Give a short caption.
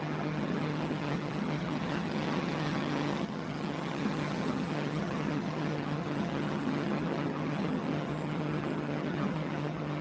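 JR West 500 Series Shinkansen train pulling in and running past.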